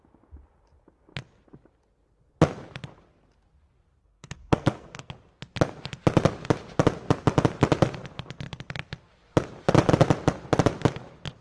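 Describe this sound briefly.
Professional fireworks display: dense runs of rapid, sharp bangs from bursting shells.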